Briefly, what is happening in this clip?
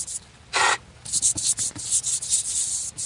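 Bristle brush spreading glue across an MDF panel.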